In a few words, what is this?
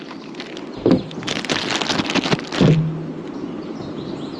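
frying burgers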